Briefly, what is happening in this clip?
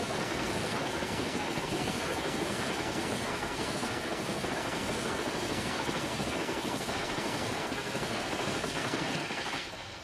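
Loaded coal hopper wagons of a fast freight train rushing past close by, a loud steady rumble with wheels clicking over the rail joints.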